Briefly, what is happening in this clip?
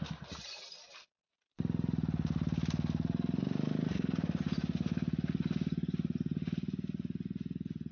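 TVS motorcycle engine running at low speed with an even firing pulse, slowly fading as the bike moves away.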